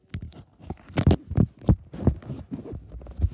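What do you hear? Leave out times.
Irregular footsteps and thumps on a hard floor as a phone is carried while walking, with knocks of handling on its microphone.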